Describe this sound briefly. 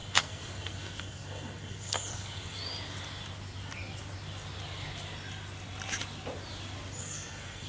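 Small birds chirping in short, high, falling calls over a steady low hum, with a few sharp taps of chalk striking a blackboard as lines are drawn.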